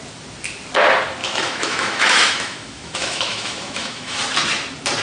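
Paper banknotes and a clear plastic binder pouch rustling and crinkling as cash is pulled out and handled. A sharper crinkle comes about a second in, followed by several shorter rustles.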